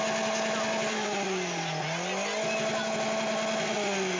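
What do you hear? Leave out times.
VW Golf II with an aftermarket exhaust, revved while stationary.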